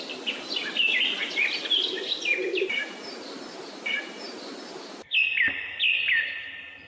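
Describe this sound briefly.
Birds singing: repeated short chirps and trills.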